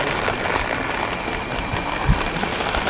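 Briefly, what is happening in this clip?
Water draining out of a just-watered hanging flower pot, dripping and trickling steadily onto the ground below.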